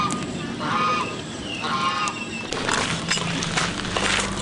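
Domestic fowl calling: four short honking calls in quick succession, followed from about two and a half seconds in by sharp clattering as the wire grill rack is handled.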